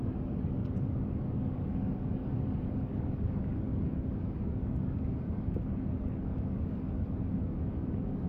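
Steady road and engine noise of a car driving at highway speed, heard inside the cabin, with a low, even drone.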